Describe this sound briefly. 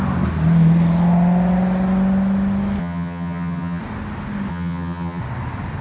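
A motor vehicle's engine hum over a steady low traffic rumble.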